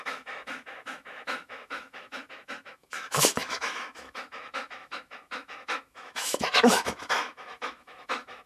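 A dog panting rapidly, about four breaths a second, louder for a moment about three and a half and six and a half seconds in.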